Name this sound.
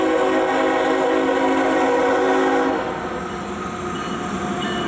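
train horn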